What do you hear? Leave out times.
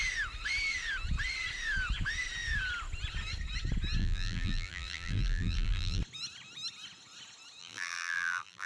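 Silva fox whistle blown as a predator call in short squeals that rise and fall. There are four in quick succession.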